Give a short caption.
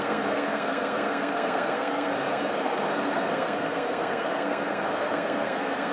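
Steady road noise inside a moving vehicle's cabin while driving across a steel suspension bridge: tyres on the textured bridge deck and the engine running, an even hiss with a faint low hum.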